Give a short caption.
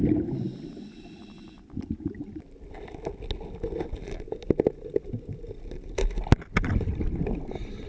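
Underwater sound: a diver's breathing at a slow, even rhythm.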